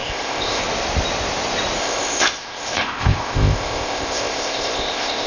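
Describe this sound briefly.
An archery bow shot.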